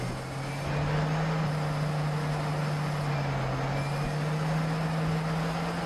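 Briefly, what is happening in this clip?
CNC lathe turning a metal part: a steady machine hum with the hiss of the cut.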